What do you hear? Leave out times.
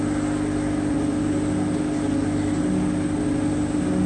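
Aquarium pump humming steadily, a low, even electric hum with a few fixed tones.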